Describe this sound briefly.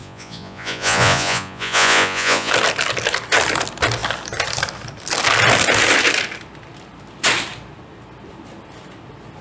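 Packaging rustling and crinkling as items are handled and dug out of a box of crinkle-cut paper shred.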